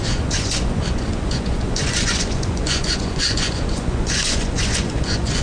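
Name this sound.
robot motor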